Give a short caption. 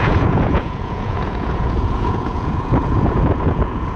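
Wind buffeting the microphone at downhill speed over the rolling of freebord wheels on asphalt.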